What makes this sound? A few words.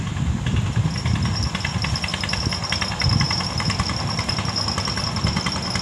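boat engine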